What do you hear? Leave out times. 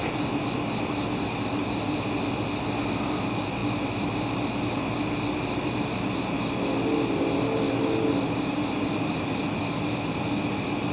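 A steady, rhythmically pulsing chorus of night insects, high-pitched, with a low steady hum beneath it.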